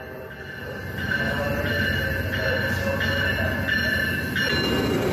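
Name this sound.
train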